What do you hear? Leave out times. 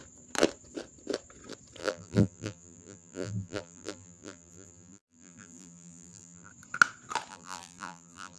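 Hard, half-roasted grey clay being bitten and chewed.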